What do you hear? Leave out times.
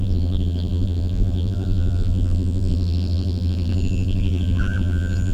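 Birds chirping over a steady low hum.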